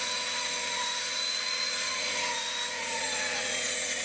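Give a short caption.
Air-powered die grinder with a tiny grinding wheel, running with a steady high whine and air hiss as it grinds the jaws of a worn, bell-mouthed three-jaw chuck to true them.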